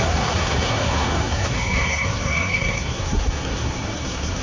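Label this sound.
car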